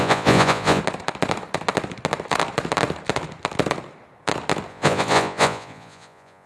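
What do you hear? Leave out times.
Fireworks barrage.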